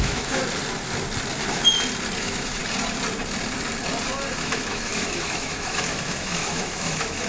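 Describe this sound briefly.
Indistinct voices of people talking over steady outdoor background noise.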